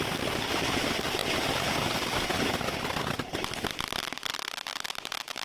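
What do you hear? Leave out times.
Ground-effect firework fountains spraying sparks with a steady hiss.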